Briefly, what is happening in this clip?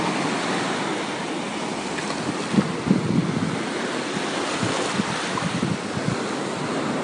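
Surf breaking and washing up a sandy beach in a steady rush of foam.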